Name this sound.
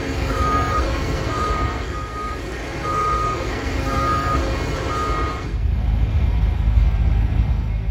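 backup alarm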